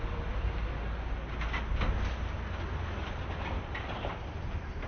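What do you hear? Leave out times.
Airbus A330-300 airliner's Rolls-Royce Trent 700 engines running at low power as it rolls slowly on the runway, a steady low rumble.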